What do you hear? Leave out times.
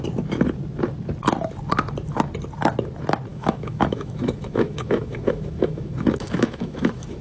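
Close-miked chewing and crunching of eating chalk.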